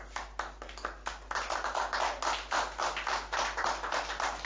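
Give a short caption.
A small group of people clapping.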